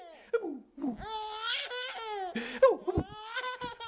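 A baby laughing in high-pitched bursts, starting about a second in and loudest near the three-second mark.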